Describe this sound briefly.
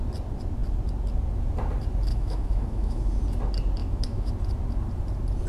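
Light ticks and scrapes of a thin metal pick dabbing and smoothing sealant over the leaking well plugs of a cast-aluminium Quadrajet carburetor body.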